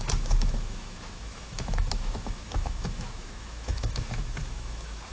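Computer keyboard typing: quiet separate key clicks at an uneven, unhurried pace of about three keystrokes a second as a terminal command is entered.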